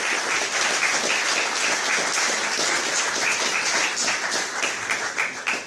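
Audience applauding: a dense patter of many hands clapping that thins to a few scattered claps near the end.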